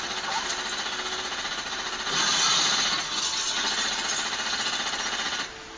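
Action-film soundtrack played through a TV speaker: a long burst of rapid automatic gunfire with glass shattering. It starts suddenly, gets louder about two seconds in and cuts off shortly before the end.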